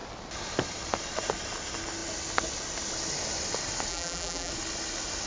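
Diced pancetta frying in a hot cast iron pan over campfire embers: a steady sizzle that starts about half a second in, with a few scattered pops.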